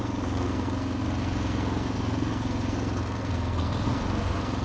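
A motor running steadily at idle: an even, unchanging low hum.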